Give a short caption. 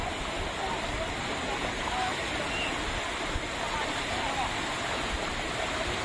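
Shallow sea surf washing steadily over sand, a continuous rushing wash of water, with indistinct voices in the background.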